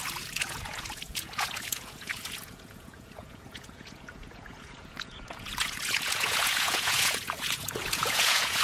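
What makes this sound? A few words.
water splashing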